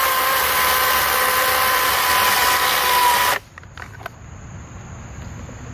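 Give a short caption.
Greenworks 40-volt GMax brushless cordless chainsaw cutting through a log.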